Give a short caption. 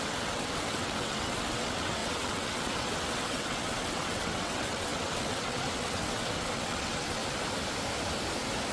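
Ssangyong Falls, a mountain waterfall, cascading down steep rock slabs: a steady, unbroken rush of falling water.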